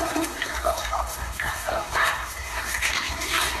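Onion powder being shaken from a spice shaker over raw potato chunks on a metal baking tray: faint, soft shaking with a few light clicks.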